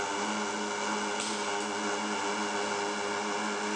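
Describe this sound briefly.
Pulsed MIG welding arc from a Castolin XuperArc pulse-inverter welder, buzzing steadily at one even pitch over a hiss.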